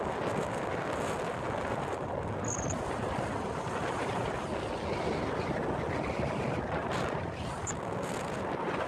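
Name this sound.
car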